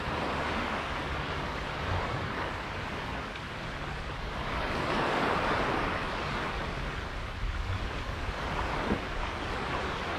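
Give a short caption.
Sea water rushing and splashing around a sailboat under way, with wind buffeting the microphone.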